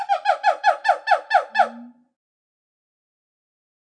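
Monkey screeching: a held high call breaks into a quick run of about ten sharp screeches, each falling in pitch, about five a second, ending with a short low note about two seconds in.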